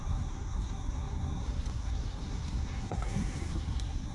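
Steady low rumble with insects, likely crickets, droning in steady high tones. About three seconds in comes a single knock of rod or reel handling, followed by a brief hiss.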